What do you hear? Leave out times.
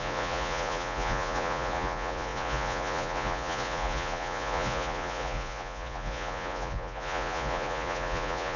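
Strong thunderstorm wind blowing in a steady rushing noise near a tornado.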